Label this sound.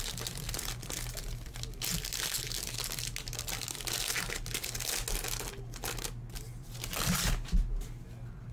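foil wrapper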